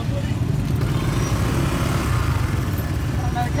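Outdoor street-market noise: a steady low rumble with a faint hubbub, and a man's voice briefly near the end.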